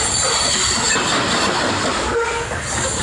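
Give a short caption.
Covered hopper cars of a freight train rolling past at close range: a steady rumble of steel wheels on the rails, with brief high wheel squeals coming and going.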